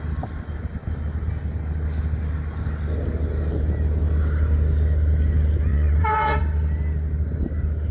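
Passenger train of LHB coaches rolling past with a steady low rumble that slowly grows louder. About six and a half seconds in, the locomotive's horn gives one short toot.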